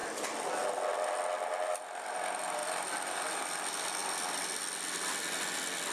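A small power tool running against wood with a steady high whine. The sound changes about two seconds in and cuts off just after six seconds.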